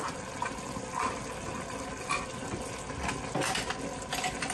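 Stew with tinned tomatoes simmering quietly in an Instant Pot on its sauté setting, with a few sharp clicks and knocks of containers being handled; the loudest come about three and a half seconds in and near the end.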